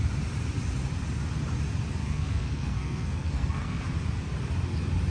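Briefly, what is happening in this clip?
Steady hum of city traffic: an even low rumble with no single vehicle standing out.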